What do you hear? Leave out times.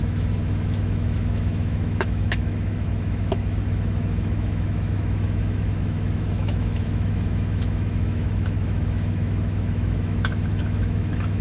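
A semi truck's diesel engine idling.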